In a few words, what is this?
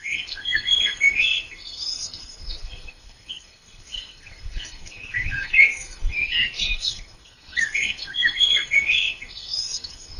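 bird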